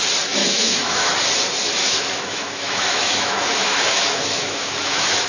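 Blackboard being wiped clean with a duster: a run of short, uneven rubbing swishes, about two to three a second.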